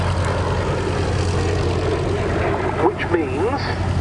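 A PBY Catalina's two Pratt & Whitney R-1830 Twin Wasp radial engines running during start-up, a steady low drone of engines and propellers.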